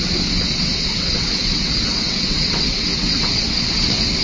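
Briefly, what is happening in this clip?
Steady, high shrill chorus of insects with no break, over a low outdoor rumble, with a few faint footstep taps.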